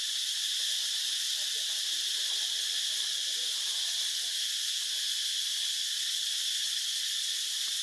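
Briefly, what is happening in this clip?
A steady, high-pitched drone of an insect chorus.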